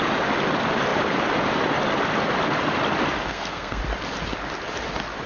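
Small rocky forest stream flowing, a steady rushing babble. About three seconds in it drops to a quieter background with faint rustling and footsteps.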